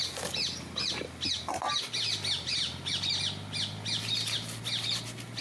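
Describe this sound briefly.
Small birds chirping repeatedly, with a few sharp knocks (knife and hands working a steel bowl) and a steady low hum underneath.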